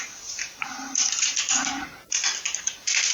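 Computer keyboard keystrokes: faint typing in short runs of quick clicks with brief pauses between them.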